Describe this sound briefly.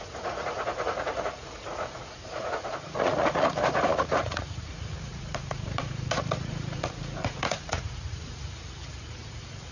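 Popcorn rattling against the sides of a plastic tub as it is tossed with balado seasoning.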